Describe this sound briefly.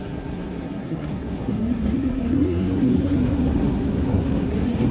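Alexander Dennis Enviro200 MMC single-decker bus heard from inside the passenger saloon.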